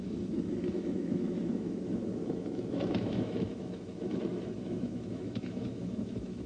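A steady low rumble, with one very quick falling swoop near the end.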